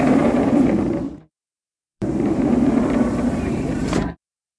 Sound effects > Objects / House appliances
DOORSlid-Samsung Galaxy Smartphone, CU Vinyl Patio Door, Slide Open, Close Nicholas Judy TDC
A vinyl patio door sliding open and closed. Recorded at Lowe's.
close, door, foley, open, patio, Phone-recording, slide, vinyl